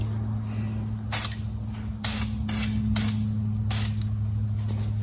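Aerosol can of Dupli-Color 2-in-1 filler primer spraying in a string of short hissing bursts as a coat of primer goes on, over a steady low hum.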